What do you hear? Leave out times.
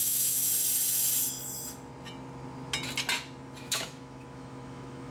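Handheld laser welder welding galvanized steel tube onto a thick stainless steel plate.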